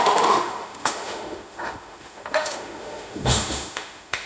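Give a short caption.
A metal spoon clicking and scraping against a glass jar and a ceramic bowl as achiote is spooned out.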